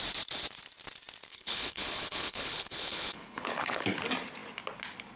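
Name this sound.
sewing machine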